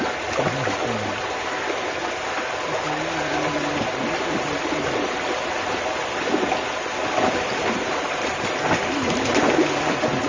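Running water, with low voices talking now and then in the background.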